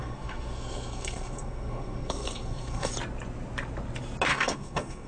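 Close-miked eating: crunchy bites and chewing of fried chicken drumsticks, with a cluster of sharper crunches about four and a half seconds in, over a steady low hum.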